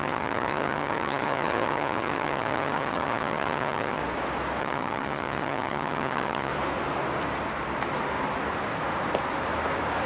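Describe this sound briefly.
Steady outdoor background noise with faint, scattered bird chirps and an occasional light click.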